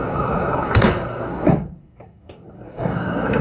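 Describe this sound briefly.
DeLonghi Caffè Corso espresso machine buzzing steadily as it heats up for steam while its indicator light blinks.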